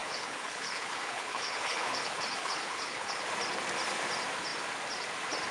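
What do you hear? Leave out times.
Steady rush of splashing pool water and fountains.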